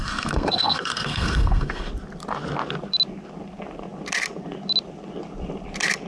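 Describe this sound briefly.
Handheld Canon camera being raised and used to shoot.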